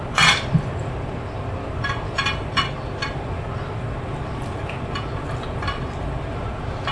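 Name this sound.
dishes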